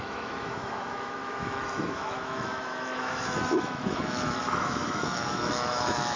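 Motor and propeller of a radio-controlled Cessna 180 floatplane model in flight, an even pitched whine that grows a little louder near the end. There is a brief loud bump about three and a half seconds in.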